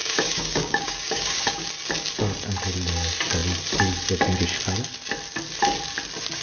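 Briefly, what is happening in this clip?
Whole shallots frying in hot oil in a steel pan: a steady sizzle, with small clicks and scrapes as they are stirred around the pan.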